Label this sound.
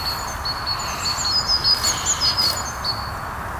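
bird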